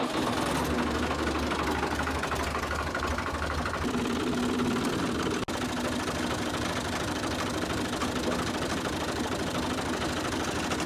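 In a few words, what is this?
tractor engine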